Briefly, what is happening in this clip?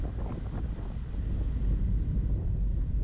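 Strong wind buffeting the microphone, a loud low rumble that surges in gusts.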